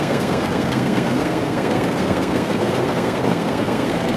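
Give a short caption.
Rain falling on the roof and windshield of an old car, heard from inside the cabin: a steady, even hiss with a few faint ticks of single drops.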